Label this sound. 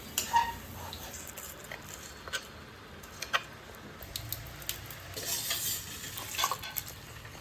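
frying food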